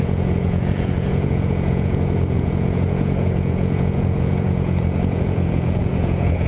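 Motorcycle engine running steadily at low speed, heard from on board the bike.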